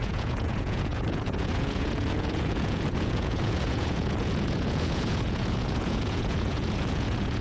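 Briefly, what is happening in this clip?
Zenos E10R's turbocharged four-cylinder engine running hard at track speed, heard from the open cockpit under loud, steady wind buffeting on the microphone.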